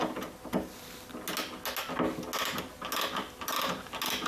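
A hand-turned Torx bit driving a T-20 screw into the plastic spring-pivot housing, giving a run of short, sharp clicks, often in pairs about half a second apart.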